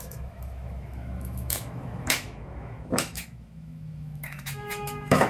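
Scissors snipping through a floral-tape-wrapped wire flower stem: a few sharp snips and snaps about one and a half seconds in, then a quick cluster of them near the end.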